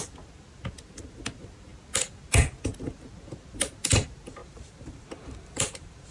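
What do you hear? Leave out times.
Small, sharp metallic clicks and ticks of a lock pick working the pin stacks of a CISA five-pin euro cylinder during single pin picking. The clicks come irregularly, some singly and some in quick clusters, a few of them much sharper than the rest.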